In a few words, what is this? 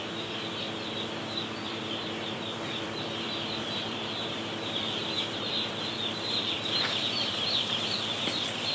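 chick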